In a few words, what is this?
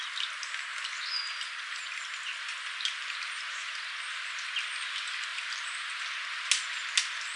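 birds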